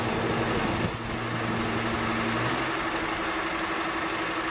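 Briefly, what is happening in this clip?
A level crossing's warning alarm sounds as one steady tone while the tail of a British Rail Class 158 diesel multiple unit clears the crossing.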